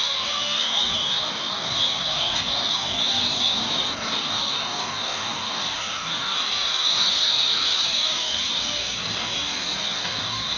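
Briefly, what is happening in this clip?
OO gauge model Class 56 diesel locomotive with a train of tank wagons running along the track, its motor, gears and wheels making a steady mechanical whir that swells and fades a little.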